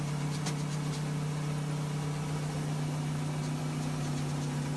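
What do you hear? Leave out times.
An engine runs at a steady speed, making an even drone, while canola pours from a hopper-bottom grain trailer into a drive-over hopper feeding a 13-inch grain auger. A few faint ticks are scattered through it.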